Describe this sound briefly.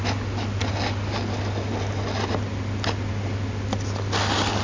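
Aquarium filter's steady low hum.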